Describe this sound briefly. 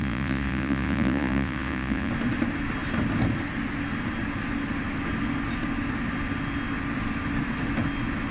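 Electric train running along the track, heard from inside the cab: a steady running rumble with occasional clicks from the wheels.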